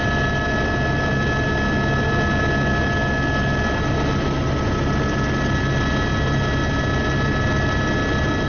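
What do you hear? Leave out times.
Helicopter in flight heard from inside the cabin: a loud, steady engine and rotor drone with several constant high whining tones over it.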